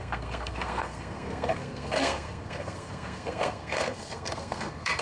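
Plastic toy train lantern being picked up and handled: scattered light plastic clicks and knocks, the loudest about one and a half seconds in.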